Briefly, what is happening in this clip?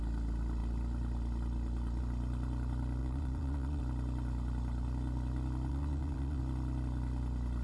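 BMW 335i's N54 twin-turbo inline-six idling steadily, heard at the quad tailpipes through Remus Race axle-back mufflers and catless 3-inch downpipes.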